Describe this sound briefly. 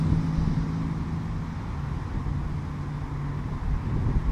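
Outdoor background noise: a steady low rumble with a low humming drone that changes pitch now and then, like distant road traffic.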